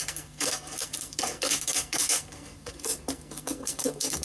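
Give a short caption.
A butter knife prying the glued top off an old three-quarter violin: irregular clicks, scrapes and sharp cracks as the knife works along the seam and the glue joint between top and ribs gives way, with a few louder cracks spread through.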